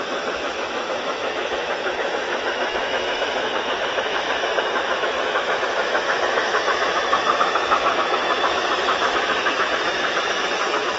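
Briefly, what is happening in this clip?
Narrow-gauge Garratt steam locomotive working hard with a freight train, its exhaust beats coming fast and even with a hiss of steam.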